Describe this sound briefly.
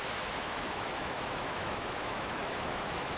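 Steady loud rushing of wind over the microphone in the open cockpit of an ultralight trike in flight, with the engine running underneath.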